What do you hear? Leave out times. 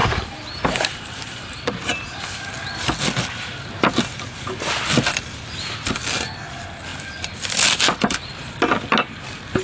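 A cleaver chopping water spinach on a wooden cutting board: an irregular string of sharp chops.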